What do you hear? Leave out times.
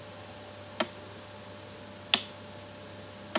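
Computer mouse clicking: about ten sharp single clicks at uneven intervals, over a faint steady hum.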